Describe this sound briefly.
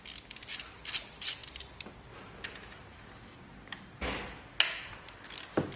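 Socket ratchet with a 10 mm socket clicking in quick runs while the bolts holding the ignition coils are unscrewed.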